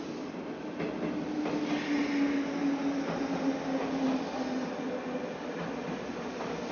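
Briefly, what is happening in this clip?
JR 201 series electric train pulling out and running past at close range. Its chopper-controlled traction motors whine in steady tones over the rumble and clicking of wheels on the rails.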